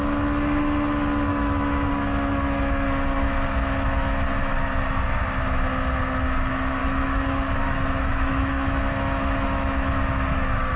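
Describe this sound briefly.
BMW S1000RR's inline-four engine running hard under riding at track speed, its pitch rising and falling smoothly as the throttle is worked through the corners.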